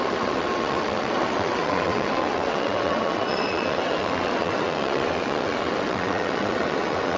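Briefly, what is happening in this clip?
Radio-controlled model vehicles running, a steady mechanical noise of small motors and gearing.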